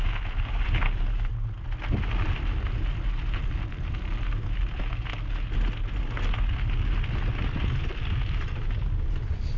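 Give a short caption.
Mountain bike tyres crunching steadily over loose gravel, with wind rumbling on the microphone.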